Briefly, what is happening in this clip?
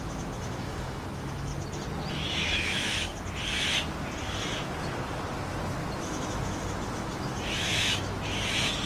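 Birds calling.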